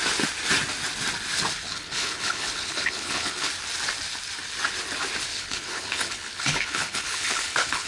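Plastic bubble wrap crinkling and crackling as it is handled and pulled open by hand, with two louder sharp snaps near the end.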